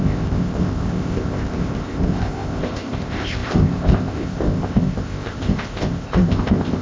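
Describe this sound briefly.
Disneyland Railroad passenger car rolling along the track: a steady low rumble of the running train, with scattered short knocks and clacks from the wheels and cars.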